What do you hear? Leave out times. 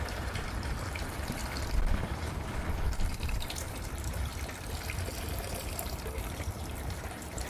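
Steady rush of wind on the microphone over the rumble of longboard wheels rolling on asphalt at downhill speed.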